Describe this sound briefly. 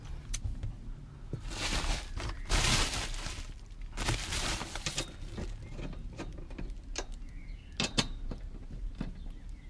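Socket ratchet wrench clicking in quick runs as the roll cage's mounting bolts are tightened.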